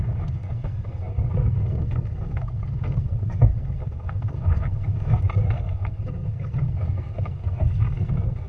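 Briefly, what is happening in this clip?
Wind buffeting the microphone of a GoPro mounted on a Prindle 16 catamaran under sail: a steady low rumble that swells and eases with the gusts, with scattered sharp knocks from the boat.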